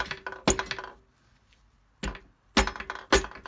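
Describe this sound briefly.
Rubber mallet knocking on a VW Beetle's air-cooled flat-four engine case to drive the two case halves apart, with a metallic ring.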